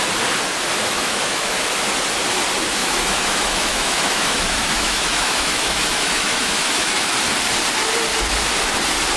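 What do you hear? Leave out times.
Williamsport Falls, a 90-foot waterfall, pouring onto limestone: a steady, even rush of falling water.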